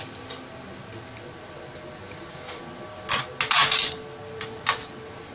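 Hands working small metal and plastic parts while reassembling a laptop near its cooling fan and heatsink: faint scattered clicks, a short burst of clatter about three and a half seconds in, then three single sharp clicks.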